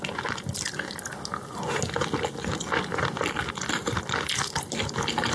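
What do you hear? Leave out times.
Close-miked chewing of raw croaker (minneo) sashimi: dense, irregular wet mouth clicks and smacks.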